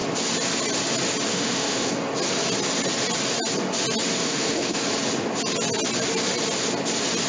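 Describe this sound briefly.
Compressed-air paint spray gun hissing as it lays a light first coat of clear onto the truck bed.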